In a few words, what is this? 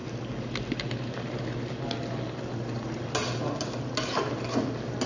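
ladle in pot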